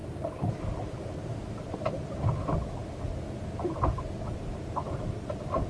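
Wind rumbling and buffeting on the microphone aboard a small open boat, with small waves lapping and slapping against the hull in short irregular splashes.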